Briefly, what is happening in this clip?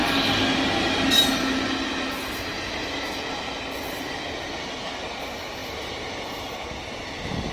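Express passenger train passing close by.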